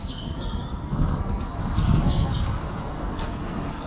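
Small birds chirping in short calls over a steady low outdoor rumble, which swells about two seconds in.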